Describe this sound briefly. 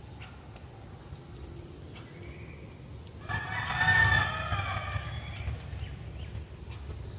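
A rooster crowing a few times.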